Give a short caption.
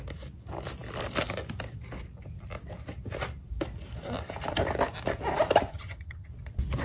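Plastic blister packaging being cut open and its cardboard backing torn away: irregular crackling of stiff plastic and ripping of card, with scattered sharp clicks.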